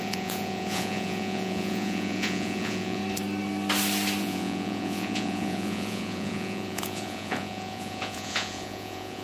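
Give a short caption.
Steady electrical hum made of several tones, with a few sharp knocks and clicks scattered through it.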